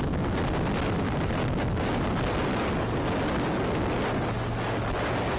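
Motorboat running under way: a steady, low engine drone under heavy wind buffeting on the microphone.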